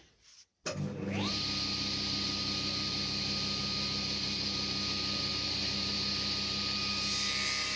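Table saw motor and blade starting up with a rising whine, then running steadily. Near the end the sound brightens as a strip of tulipwood is fed along the fence toward the blade to be ripped.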